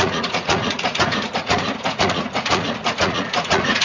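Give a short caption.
Old single-cylinder horizontal stationary engine with twin flywheels running steadily.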